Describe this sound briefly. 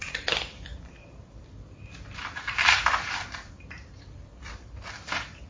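A cat eating, crunching and chewing its food in irregular bursts of faint crackling crunches and clicks.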